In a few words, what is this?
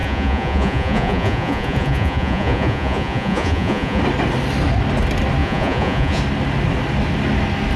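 train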